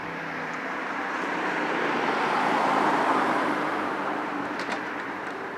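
A car passing by on the street, its road noise swelling to a peak about halfway through and then fading away.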